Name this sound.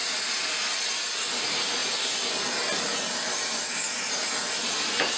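torch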